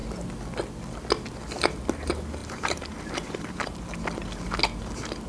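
Close-miked biting and chewing of a sesame-topped puff-pastry roll filled with tomato and cheese, an irregular run of small crisp crunches several times a second.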